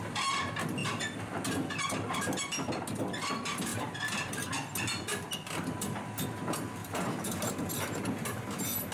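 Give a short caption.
Caterpillar 320 tracked excavator driving down off a trailer, its diesel engine running steadily under repeated metallic clanks from the steel tracks and ramps.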